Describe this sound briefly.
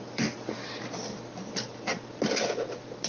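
Small plastic Lego bricks clicking as they are pressed together and handled among loose pieces on a table.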